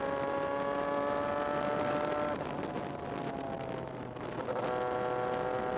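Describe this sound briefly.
Superkart's two-stroke racing engine at full throttle, close up on board.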